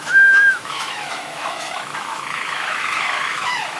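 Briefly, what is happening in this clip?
Roller canary singing.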